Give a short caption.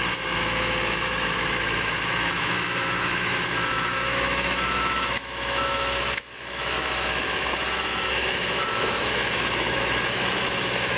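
Caterpillar 236B2 skid steer loader's diesel engine running steadily as the machine drives.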